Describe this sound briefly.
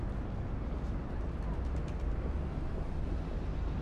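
A loud, steady low rumble with a dense hiss over it and a few faint clicks.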